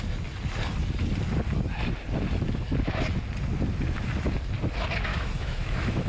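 Heavy wind noise on an action camera's microphone over the rumble and rattle of a mountain bike riding fast down a dirt trail, with short surges of tyre hiss on the loose dirt.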